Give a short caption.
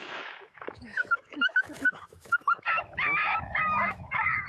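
Coyotes yipping and howling in a series of short, high, bending calls and longer wavering howls. Two sharp cracks, each with a short trailing rush, cut in.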